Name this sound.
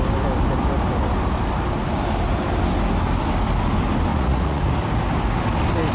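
road traffic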